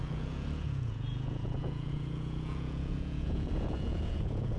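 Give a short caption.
Honda motorcycle's engine running steadily while riding in traffic, with road and wind noise.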